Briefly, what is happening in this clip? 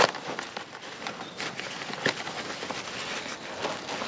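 Fabric rustling as a sack is stuffed down into the top of a rucksack.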